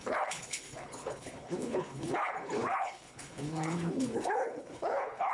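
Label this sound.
dog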